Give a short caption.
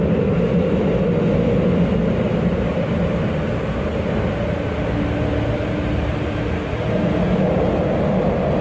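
Tokyu 8500 series subway train running, heard from inside the car.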